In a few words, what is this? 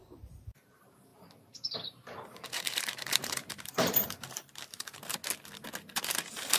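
plastic packet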